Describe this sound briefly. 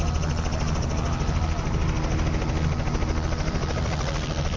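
Small two-bladed helicopter's rotor and turbine running with a steady, rhythmic beating drone.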